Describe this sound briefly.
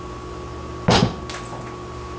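Glass mixing bowl of a KitchenAid Artisan stand mixer being twisted loose and lifted off the mixer's base: a run of short clunks and knocks of glass on metal.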